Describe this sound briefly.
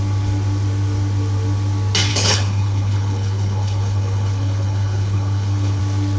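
A steady low machine hum, with scattered clinks and clatters of dishes and cutlery.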